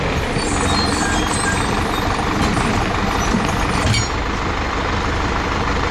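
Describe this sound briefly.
Zetor Proxima tractor's diesel engine running steadily while it skids logs, with a few sharp knocks along the way.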